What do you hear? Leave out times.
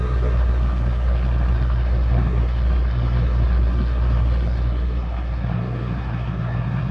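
Steady low hum of a moored 499-ton fisheries patrol ship's onboard machinery running at a constant idle.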